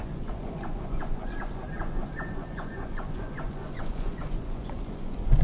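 A series of short, repeated animal calls, about three a second for roughly four seconds, over a low steady rumble. Near the end there is a loud, low blast of wind or handling noise on the microphone.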